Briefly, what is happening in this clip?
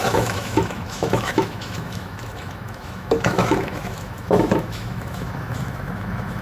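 Wooden spoon stirring a thick stew of maize, beans and greens in a stainless-steel pot, with irregular scrapes and knocks against the pot's sides and bottom. The pot is simmering on the heat underneath.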